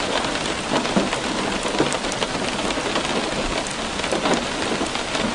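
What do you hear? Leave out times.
Steady, quiet rain falling, a dense patter of fine drop ticks with no pauses or changes.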